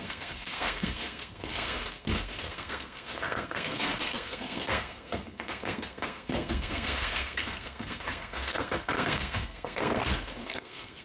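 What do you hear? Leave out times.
Woven fiberglass roving cloth rustling and crinkling as hands smooth and wrap it around a polystyrene frame, an irregular run of scratchy handling noises and small clicks.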